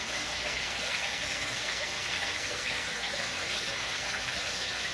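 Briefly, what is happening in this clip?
Water running steadily from a bathtub tap into shallow water in the tub.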